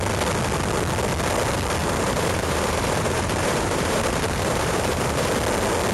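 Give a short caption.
Wind rushing over the microphone of a camera on a moving bicycle, with road noise underneath.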